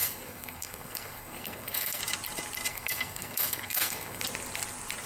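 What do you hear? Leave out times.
Cats chewing dry kibble from metal bowls.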